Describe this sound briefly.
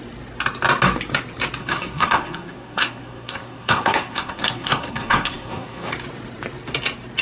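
Irregular sharp clicks and taps of small screws, a screwdriver and hard plastic parts being handled inside the open base of an HP EliteBook 840 laptop, as the 2.5-inch SSD is fastened back in its bay.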